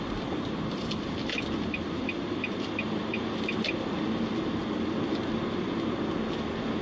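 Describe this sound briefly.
Steady road and engine noise of a moving car heard from inside the cabin.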